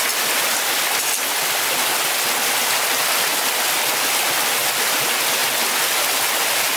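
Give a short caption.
Stream water flowing with a steady, unbroken rush.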